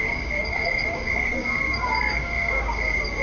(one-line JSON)
{"title": "Ruelle des Artisans, CILAOS Réunion - 20190120 2300", "date": "2019-01-20 23:00:00", "description": "Paysage sonore nocturne au clair de lune.\nZoomH4N", "latitude": "-21.13", "longitude": "55.47", "altitude": "1223", "timezone": "Indian/Reunion"}